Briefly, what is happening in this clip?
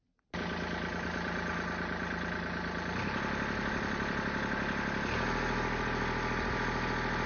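Kubota D1703 three-cylinder direct-injection diesel in an L2501 tractor running steadily, with its injection timing advanced.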